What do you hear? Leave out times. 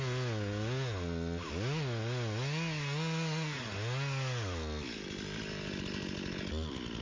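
Stihl top-handle chainsaw at full throttle, cutting through a poplar trunk. Its engine note rises and falls continuously as the chain loads up in the cut.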